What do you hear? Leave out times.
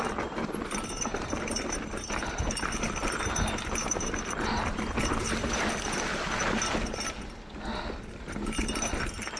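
Single-speed mountain bike rolling fast down a rocky dirt trail: tyres crunching over dirt and stones.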